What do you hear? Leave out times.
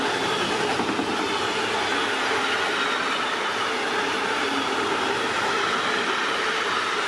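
A train passing close by: a steady, loud rolling noise of wheels on rail, with thin high squealing tones from the wheels that waver in pitch throughout.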